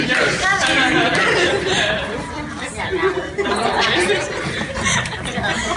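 Indistinct chatter of several overlapping voices echoing in a large hall, with a few short sharp clicks.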